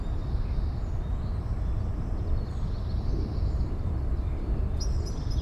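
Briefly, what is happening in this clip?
Outdoor ambience: a steady low rumble like wind, with faint distant bird chirps.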